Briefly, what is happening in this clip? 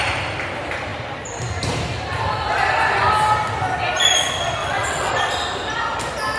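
Indoor volleyball play in a reverberant gymnasium: players and spectators calling out and cheering.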